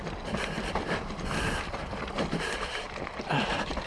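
Mountain bike riding down a rough dirt trail: tyres rolling over dirt and rocks and the bike rattling, with wind noise on the microphone. A short vocal sound falling in pitch comes about three and a half seconds in, most likely the rider.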